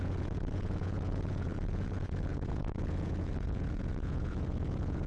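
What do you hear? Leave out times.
Cruiser motorcycle running on the road, its engine mixed into heavy, steady wind rush on the microphone.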